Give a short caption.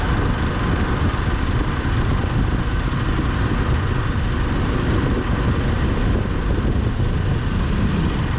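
Motorcycle tricycle (motorcycle with sidecar) riding along a street: its small motorcycle engine running steadily under the hum of road and wind noise.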